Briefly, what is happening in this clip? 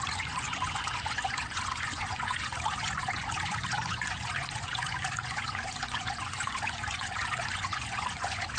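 Small babbling brook, a steady trickling and splashing of shallow running water.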